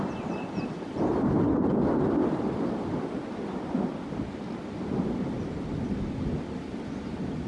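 Thunder rumbling in a rainstorm: it swells about a second in, is loudest around two seconds, then dies back to a lower, steady rumble, with rain falling.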